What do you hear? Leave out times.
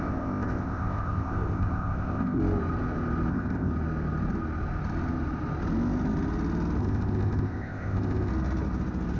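1986 Honda Odyssey buggy's engine running under load while driving on a dirt track, its pitch rising and falling again and again as the throttle is worked.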